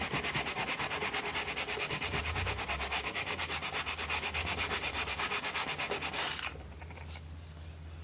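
Fine wet-and-dry sandpaper rubbed by hand in rapid, even back-and-forth strokes, several a second, over the scratched plastic head of a vintage Ram Man action figure, smoothing the rough surface before painting. The sanding stops abruptly near the end, leaving only faint handling.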